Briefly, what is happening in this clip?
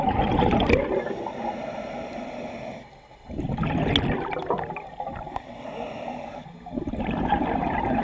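Scuba diver breathing through a regulator underwater.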